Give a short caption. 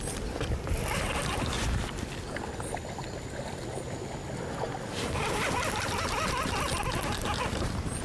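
A cast with a baitcasting rod and reel.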